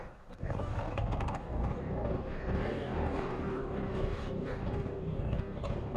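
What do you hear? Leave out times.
LML NV scooter's two-stroke engine running as it is ridden over a rough dirt off-road track.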